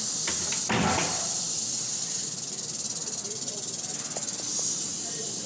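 Rattlesnake rattling its tail in a steady, high buzz. One sharp knock about half a second in.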